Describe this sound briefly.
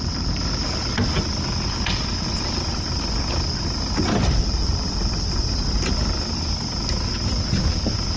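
Electric bow-mounted trolling motor running steadily, with a low hum and a thin, steady high whine.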